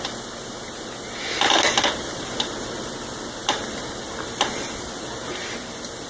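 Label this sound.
room tone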